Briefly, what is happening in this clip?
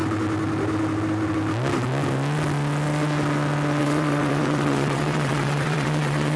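Snowmobile engine running under way, loud and close.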